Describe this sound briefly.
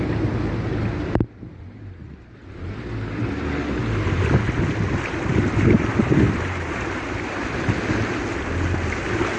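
Muddy floodwater rushing and splashing along a flooded street around a car, with rain and wind buffeting the phone's microphone.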